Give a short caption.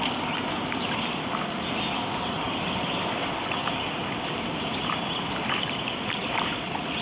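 Small waves lapping faintly at a lake's edge.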